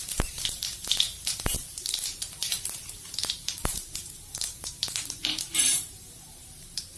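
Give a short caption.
Cumin seeds and cardamom pods sizzling in hot oil in a karahi, with many sharp crackles and pops as the whole spices temper.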